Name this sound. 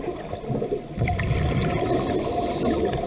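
scuba bubbles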